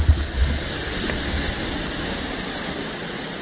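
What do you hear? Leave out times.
Steady rushing of a rocky mountain stream flowing over boulders.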